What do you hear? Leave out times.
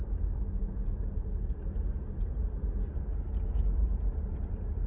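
Steady low rumble of a car driving along the road, its engine and tyre noise heard from inside the cabin.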